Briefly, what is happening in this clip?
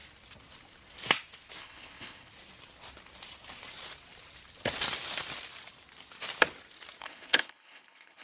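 Footsteps crunching and rustling through dry leaf litter, with several sharp cracks spread irregularly through it.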